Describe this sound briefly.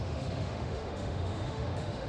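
Basketball game sound in a large hall.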